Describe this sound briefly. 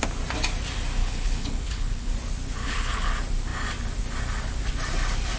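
Marker tip rubbing and scratching on paper as it is drawn around the rim of an upturned plastic cup, in short strokes, with a few light taps.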